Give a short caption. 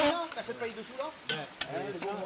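A metal ladle scraping and knocking against a large pan of duck pieces frying in oil with onions, with sizzling under it; people's voices talk over it.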